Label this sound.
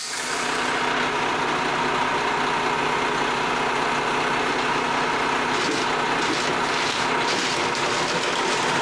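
truck engine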